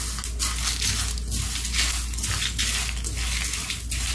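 A spatula stirring whole spices (coriander seeds, bay leaves, dried red chillies) in a dry nonstick pan while they dry-roast: an irregular run of small scrapes and rattling clicks as the seeds and dry leaves slide over the pan.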